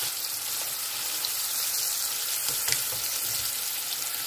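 Steady sizzle of batter-coated chicken pieces deep-frying in hot oil in a saucepan, on the second, hotter fry. There is a light knock about two and a half seconds in.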